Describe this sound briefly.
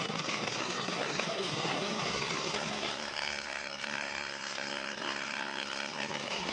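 Motor scooter engines running steadily as the scooters ride along, under a constant rush of noise.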